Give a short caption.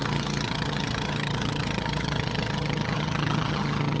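A garden tractor's small engine running hard and steady as it hauls a pulling sled.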